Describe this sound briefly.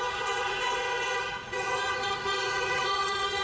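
Car horns of a passing convoy honking together almost without a break, several steady held notes sounding at once, easing off briefly a few times.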